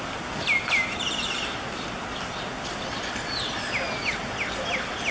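Common mynas calling: two sharp falling notes about half a second in, a brief chatter, then a run of about six quick falling notes through the second half, over steady street traffic noise.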